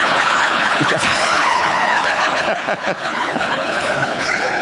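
A large audience laughing together: a dense, steady wash of many voices at once, dipping briefly near the end.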